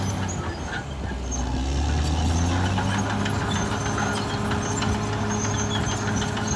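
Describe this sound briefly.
Caterpillar D6R XL bulldozer's diesel engine running hard.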